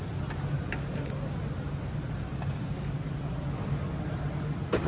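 Steady low hum, with light taps and clicks of cardboard card-storage boxes being handled over glass showcases, and one sharper knock near the end.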